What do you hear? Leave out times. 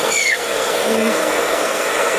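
A hair dryer running steadily, blowing air with a constant motor whine. A child's high voice rises briefly over it a few times.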